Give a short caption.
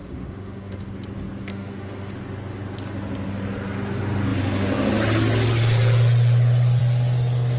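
A motor vehicle drives past on the road.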